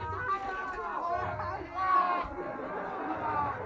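Indistinct chatter of several voices in the audience, with no clear words.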